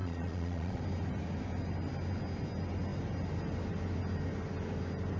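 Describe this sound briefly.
Helicopter cabin noise heard from inside: the steady, loud drone of the rotor and turbine engine with a strong low hum.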